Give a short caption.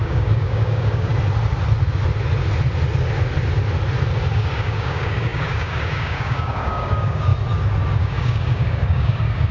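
Jet airliner engines at takeoff power.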